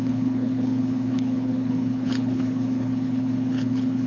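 Steady low hum of room and recording noise, with a few faint soft rustles and clicks as hands squeeze and handle a slow-rising foam squishy toy.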